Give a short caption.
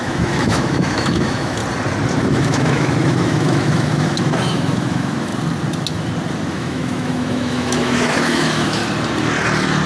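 Roadside street noise.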